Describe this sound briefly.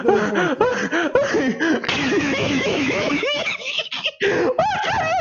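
Hearty human laughter.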